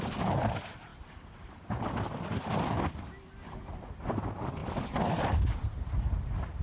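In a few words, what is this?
RC glider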